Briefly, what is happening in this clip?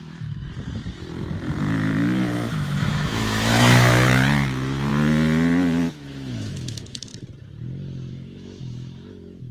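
Off-road motorcycle engine revving up and down repeatedly as it rides a dirt track, its pitch rising and falling over and over.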